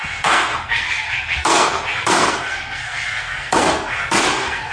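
Five loud, sharp bangs, each with a short ringing tail: one about half a second in, then two pairs, each pair about half a second apart.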